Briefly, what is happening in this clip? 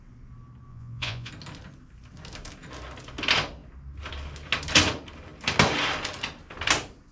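Steel roller drive chain from a tiller gearbox rattling and clinking as it is handled on a metal toolbox top, in irregular bursts, with a metal toolbox drawer sliding shut.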